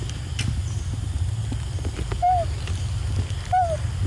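Two short animal calls, each a brief clear note falling slightly in pitch, the second a little longer, over a steady low rumble.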